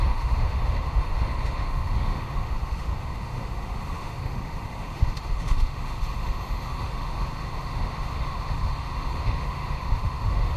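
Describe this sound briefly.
Motorcycle engine running while riding, under a heavy low rumble.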